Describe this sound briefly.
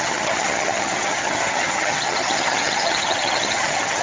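Small creek rushing steadily over rocks in shallow riffles, a constant even wash of flowing water.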